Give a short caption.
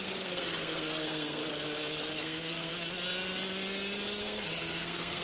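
Rotax DD2 kart's 125cc two-stroke engine at racing speed, heard onboard: its pitch drops several times as the kart slows for corners and climbs again on the straights.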